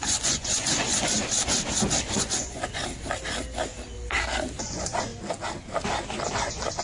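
Stone roller scraped back and forth over cumin seeds and chilli paste on a flat grinding stone (sil-batta), grinding spices into paste in quick rhythmic strokes, about four a second. The strokes grow softer after a sharp click a little past the middle.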